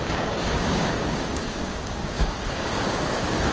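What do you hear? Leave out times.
Small waves breaking and washing up a shingle beach in a steady, surging rush.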